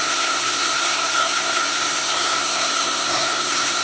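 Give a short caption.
Handheld portable metal-cutting bandsaw running at a steady pitch, its blade cutting through square hollow steel tube clamped in a vise.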